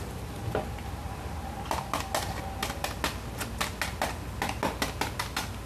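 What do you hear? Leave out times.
Knife cutting chunks off a peeled apple held in the hand, the pieces dropping into a bowl of chopped apple.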